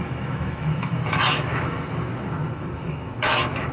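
Kitchen utensils and containers being handled: two short scrapes about two seconds apart, over a low steady hum.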